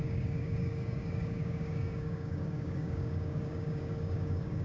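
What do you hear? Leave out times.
Twin turboprop engines of a small commuter plane running steadily, heard from inside the cockpit.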